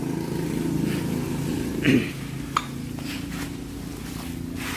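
A steady low machine hum, with a few sharp light clicks and knocks, the loudest of them a short one about two seconds in.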